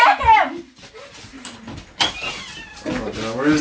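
A woman's high-pitched squeal, then a quieter stretch of rustling with a sharp click about two seconds in, and voices rising again near the end.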